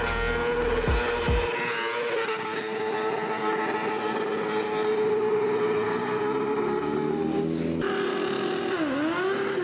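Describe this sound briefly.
Car engine held at high revs, with tyres squealing during drifting. The pitch wavers and glides up and down, with a few abrupt changes along the way.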